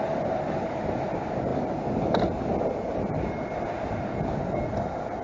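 Mercedes-Benz Actros 480 truck running, a steady engine rumble, with a single sharp click about two seconds in.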